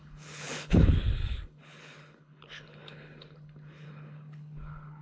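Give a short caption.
Heavy breathing close to the microphone: a rising intake of breath.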